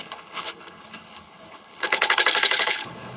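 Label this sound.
ratchet wrench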